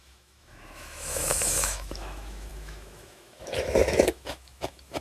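A person slurping noodles in one long noisy slurp of about three seconds, then a shorter, louder slurp followed by a few small clicks.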